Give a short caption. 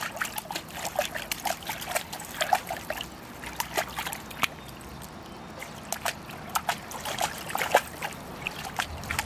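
Water splashing and sloshing in a plastic kiddie pool as a puppy paws and stamps at it with her front feet, in many irregular splashes.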